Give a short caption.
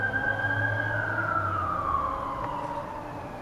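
Emergency vehicle siren wailing.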